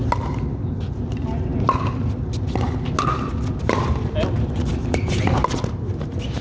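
Pickleball rally: five or six sharp pops of paddles hitting the plastic ball at uneven intervals, the loudest about one and a half seconds in.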